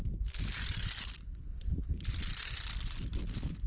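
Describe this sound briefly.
Via ferrata lanyard carabiners clicking.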